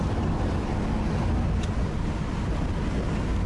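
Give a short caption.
A car driving at speed, heard from inside the cabin: a steady low rumble of road and engine noise with a rush of air over it.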